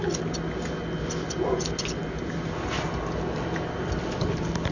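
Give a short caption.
Grooming shears snipping through a puppy's foot hair in quick runs of short, crisp cuts.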